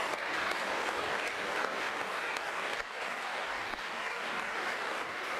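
Audience applauding, dense, steady clapping.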